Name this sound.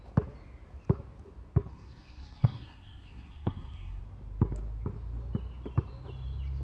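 basketball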